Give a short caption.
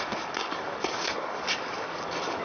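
Tennis rally: sharp pops of racket strings striking the ball, the near player's hits loudest, with quieter hits from across the net and ball bounces between them.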